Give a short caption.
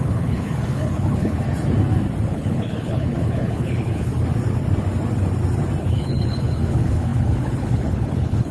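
Steady low rumble of road traffic, with vehicle horns tooting briefly several times.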